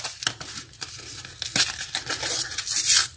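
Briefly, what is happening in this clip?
Paper MRE creamer packet being torn open by hand, its paper tearing and crinkling in three bouts of rapid rustle.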